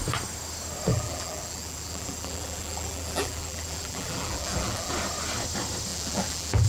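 Light knocks and taps from plywood pieces and a plastic wood-glue bottle being handled on a wooden workbench while glue is squeezed onto a joint, with two louder thumps near the end. A steady low hum runs underneath.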